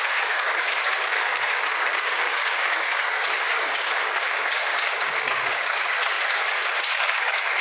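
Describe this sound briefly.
Audience applauding steadily.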